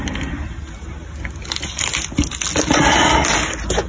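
Packaging being handled: irregular crinkling and rustling of plastic bags and cardboard as parts are rummaged from a box. It starts about two seconds in and is busiest around three seconds.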